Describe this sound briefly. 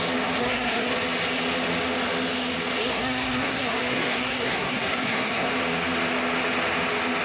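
An ATR 72-600's two Pratt & Whitney PW127M turboprop engines and propellers running steadily while it taxis, a continuous drone with a stack of steady propeller tones under it.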